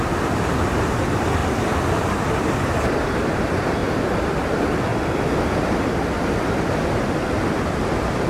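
Steady, loud rush of river water spilling over an inflated rubber dam and churning white below it. The dam is fully inflated and overtopping.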